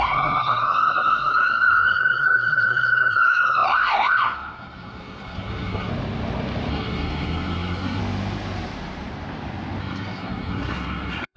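Emergency rescue truck's siren wailing in one long, slow rise and fall, switching to a fast warble about three and a half seconds in and then cutting off. After it, the engine and tyre noise of the passing vehicles.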